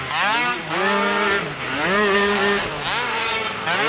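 Youth race quad's small engine heard from the onboard camera, revving up and dropping back about four times as the throttle is opened and shut through the track's turns and straights.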